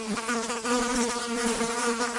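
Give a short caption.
Fly buzzing its wings: one continuous buzz whose pitch wavers slightly, with a few brief dips.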